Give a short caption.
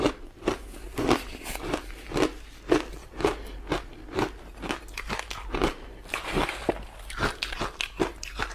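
Ice chunks coated in matcha tea powder and milk powder being bitten and chewed close to the microphone: a dense, continuous run of crisp, rapid crunches as the ice breaks between the teeth.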